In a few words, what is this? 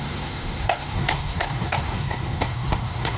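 engine parts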